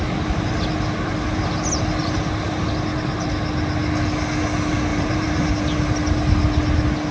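Outdoor seaside ambience: gusty wind rumbling on the microphone, with a steady low hum throughout and a few faint, short high chirps.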